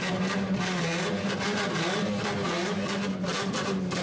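Car engine running at low revs as a car rolls slowly past, its pitch wavering slightly with light throttle.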